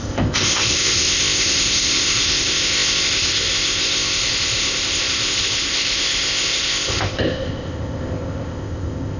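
Battery laser welding machine at work: a click about half a second in, then a steady hiss of compressed gas from the welding head runs for about seven seconds during the weld pass and cuts off with a sharp click. A low machine hum runs underneath, with a few lighter clicks.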